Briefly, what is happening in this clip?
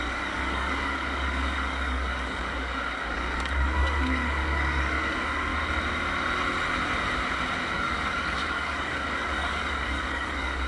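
Rental go-kart's engine running under the driver, heard from a camera mounted on the kart, its pitch rising and falling as the throttle is worked through the corners. A heavy low rumble lies under it throughout.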